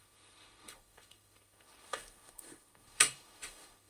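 Metal spoon clinking and scraping against a dish, with two sharp clinks about one and a half and two and a half seconds in, the second the loudest.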